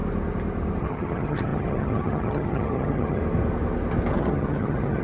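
An engine running steadily with an even low hum, with a few light clicks over it.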